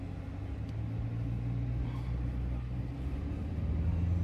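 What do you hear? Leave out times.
Chevrolet Corvette's V8 engine running low and steady at low speed, heard from inside the cabin.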